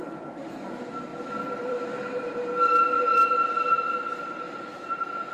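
Rail car wheels squealing in a steady high tone over a low running rumble, louder about halfway through and then easing off.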